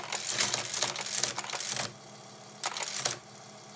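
Teletype Model 15 clattering as characters are typed and printed: a run of rapid mechanical strikes for about two seconds, then a shorter burst about three seconds in. The steady hum of its running motor lies underneath.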